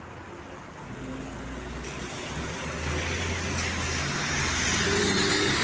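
City bus pulling away from a stop and driving close past: its engine note rises and grows louder as it accelerates, with tyre hiss on the wet road building near the end.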